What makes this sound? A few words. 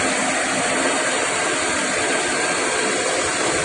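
lathe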